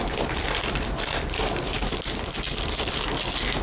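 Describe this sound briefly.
A thin white wrapper crinkling and crumpling as it is pulled off a rolled diamond-painting canvas. Soft continuous crackling runs through it.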